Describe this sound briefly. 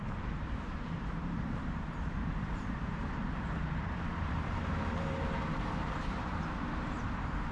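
Steady hum of road traffic.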